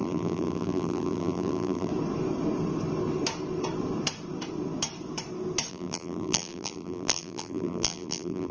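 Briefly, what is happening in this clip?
Hand hammer striking a pipe drift to drive a red-hot mild-steel cross guard down onto a sword's tang.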